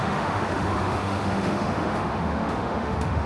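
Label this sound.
traffic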